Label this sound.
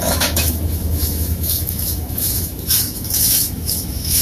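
cooking pot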